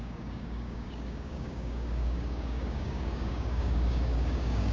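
Heavy truck passing close by on the road, its deep engine and tyre rumble growing louder from about two seconds in and loudest near the end.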